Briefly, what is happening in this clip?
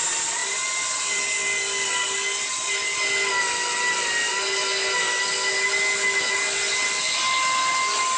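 Homemade table saw and the vacuum cleaner attached to its dust hood running together: a steady motor whine that wavers slightly in pitch over a strong, airy suction hiss.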